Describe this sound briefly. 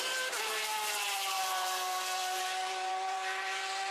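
Porsche 911 RSR's flat-six racing engine at high revs as the car runs past, its pitch stepping down and climbing again through gear changes.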